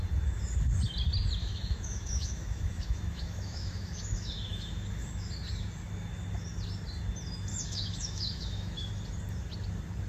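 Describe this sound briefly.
Small birds chirping and singing in short scattered phrases over a steady low rumble of outdoor noise.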